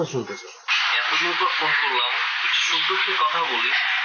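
A man's voice briefly, then from about a second in a voice heard through a telephone line: thin and tinny, cut off at the low and high ends, over a steady line hiss.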